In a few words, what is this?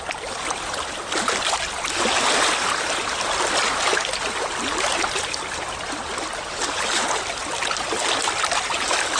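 colouring on paper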